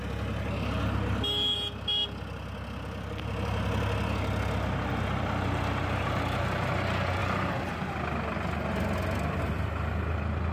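Sonalika tractor's diesel engine running steadily as it hauls a loaded soil trailer past, with two short horn toots about one and a half seconds in.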